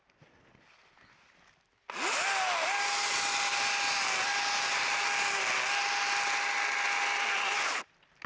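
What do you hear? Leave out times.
DeWalt cordless battery chainsaw cutting bush honeysuckle stems in three bursts.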